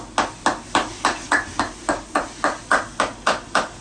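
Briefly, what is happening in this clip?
Tok sen massage.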